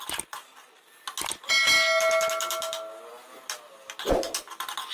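Steel ladle clicking and scraping against a karahi as thick curry is stirred. About two seconds in, a clear bell-like metallic ring sounds and fades over about a second and a half.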